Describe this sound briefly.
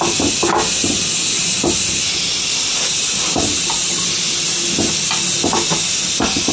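Metal parts clinking and tapping as a new fuel injection pump and its fuel line are fitted by hand to the crankcase of an 1115 diesel engine.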